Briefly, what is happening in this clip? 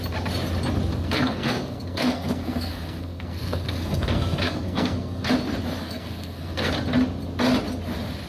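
Hydraulic excavator's diesel engine running steadily while its bucket chops a felled oil palm trunk.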